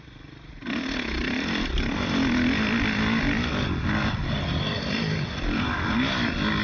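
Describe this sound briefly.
2005 Yamaha YZ450F's single-cylinder four-stroke engine being ridden hard, the engine note rising and falling as the throttle is worked.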